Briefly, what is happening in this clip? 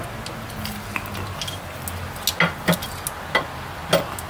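Scattered sharp metal clinks and taps, some ringing briefly, from tools and engine parts being handled during engine reassembly.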